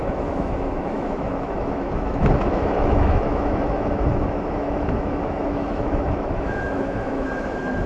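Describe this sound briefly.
Wind buffeting the microphone and tyre noise from an e-bike running downhill.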